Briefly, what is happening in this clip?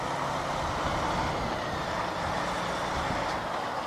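DAF XF articulated lorry with a curtain-side trailer driving slowly past, its diesel engine running steadily with tyre noise.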